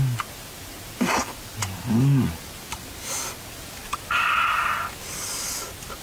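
A man eating soft, ripe avocado: sharp wet clicks of chewing and lip-smacking, and two short hummed "mm" sounds, the second rising and falling about two seconds in. A brief scratchy noise about four and a half seconds in, as the avocado skin is torn.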